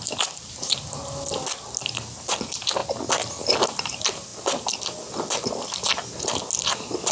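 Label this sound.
eating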